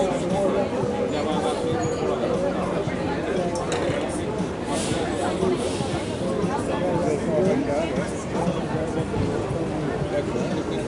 Quiosque do Refresco, Praça Luís de Camões - A Midday Town Square Kiosk
Having a drink in Bairro Alto, Lisbon.
Recorded with Zoom H6.